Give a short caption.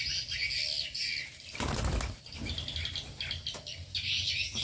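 Small aviary birds chirping and twittering.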